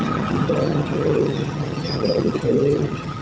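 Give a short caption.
A bird cooing: low calls repeated in short groups of two or three notes, with faint chirps behind.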